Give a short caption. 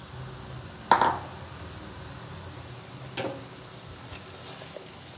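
Spiced water with chicken and freshly added basmati rice boiling in a metal pot, a steady bubbling hiss.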